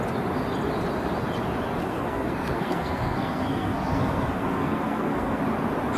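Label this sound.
bird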